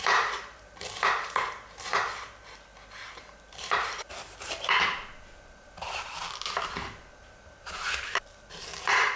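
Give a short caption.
Chef's knife slicing bell peppers into strips on a wooden cutting board: about fifteen separate strokes, each a crisp cut ending in a knock of the blade on the board, in an uneven rhythm.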